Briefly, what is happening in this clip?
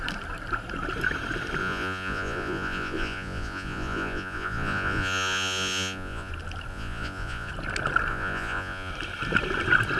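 Underwater sound recorded during a scuba dive: a steady hum.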